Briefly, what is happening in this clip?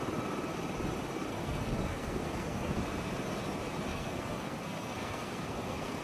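Bell Boeing V-22 Osprey tiltrotor running on the ground, a heavy, steady rush of rotor and turbine noise.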